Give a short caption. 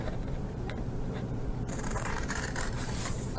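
Scissors cutting through cardstock.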